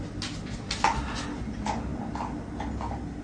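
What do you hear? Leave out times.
A dog's claws clicking in quick irregular taps on the floor as it prances about.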